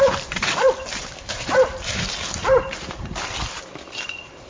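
Hunting dog barking, four barks roughly a second apart, stopping after about three seconds. Brush and branches rustle between the barks.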